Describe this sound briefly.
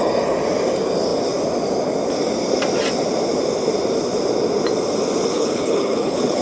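Bernzomatic gas torch firing into a mini keg forge.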